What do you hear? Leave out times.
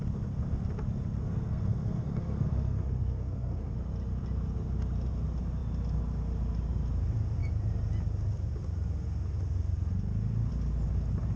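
CFMOTO UForce side-by-side running along a rough, rocky dirt trail: a steady low engine and drivetrain rumble whose pitch shifts a few times as the throttle changes.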